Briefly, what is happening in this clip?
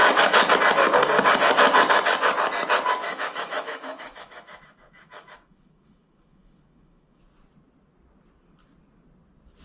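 Spirit box (S-Box) radio scanning through stations: loud, rapid, choppy static with clipped fragments of broadcast audio.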